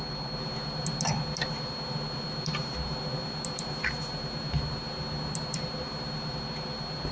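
Computer mouse clicks: about ten short, sharp clicks at irregular intervals, some in quick pairs, over a steady low hum and a faint high whine.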